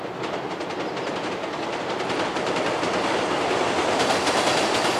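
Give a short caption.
Container freight train hauled by an EH500 electric locomotive running across a steel girder bridge: a loud, steady rumble with rapid clickety-clack of wheels over the rail joints.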